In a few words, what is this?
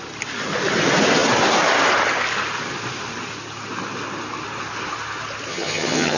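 ocean waves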